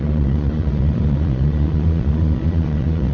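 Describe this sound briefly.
Shanghai Transrapid maglev train in motion, heard from inside the passenger cabin: a steady low rumble with a faint constant high hum above it.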